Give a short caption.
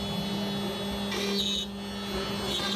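CNC router spindle running with a steady whine while its bit cuts the edge of a wooden board.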